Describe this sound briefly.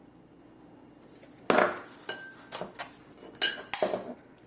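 Kitchen utensils knocking and clinking against a stainless steel mixing bowl and small bowls: about six sharp knocks.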